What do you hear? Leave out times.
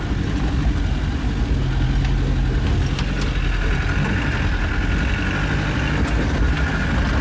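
Off-road 4x4's engine running steadily at low speed, heard from inside the cab, with occasional knocks and rattles as it rolls over a rocky dirt track.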